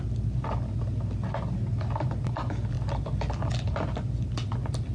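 Scissors snipping open a small plastic packet, with scattered clicks and crinkles of the plastic being handled, over a low steady hum.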